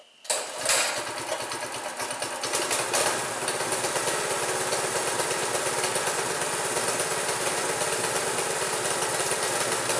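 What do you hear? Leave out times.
Mega Moto 212 minibike's 212cc single-cylinder engine pull-started.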